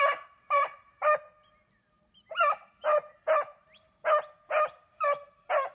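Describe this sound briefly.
A beagle baying while running a scent track alone.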